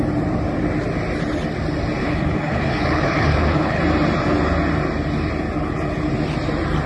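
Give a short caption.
Aircraft jet engines running on an airport apron, a steady rushing noise with wind on the microphone.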